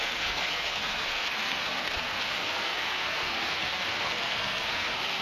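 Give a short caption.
A swollen, fast-flowing river rushing over rocks in small white-water rapids: a steady, even rush of water.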